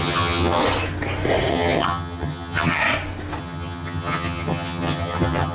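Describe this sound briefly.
Two people eating noodle soup: slurping and sipping broth, with chopsticks and a plastic spoon clicking against bowls and a noodle cup.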